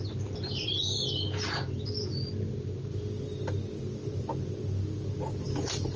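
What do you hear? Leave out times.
Masking tape being peeled off a painted plastic model kit with metal tweezers.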